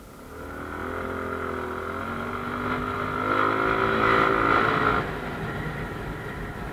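Motorcycle engine accelerating: its pitch rises, dips about two and a half seconds in, and rises again, loudest just before the throttle is closed sharply about five seconds in.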